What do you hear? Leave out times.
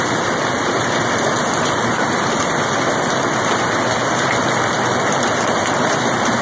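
Heavy wet snow falling through trees and onto dry leaves and the ground: a steady hiss with a few sharper ticks.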